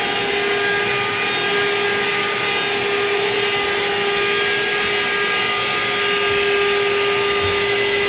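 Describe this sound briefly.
Vacuum cleaner running steadily: a constant motor whine over a rush of air.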